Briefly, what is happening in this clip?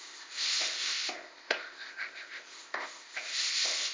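A metal spatula scraping and stirring rice in an aluminium pot, in many short strokes with a few longer scrapes of the grains against the metal.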